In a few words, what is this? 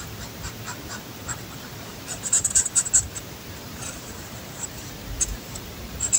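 marker pen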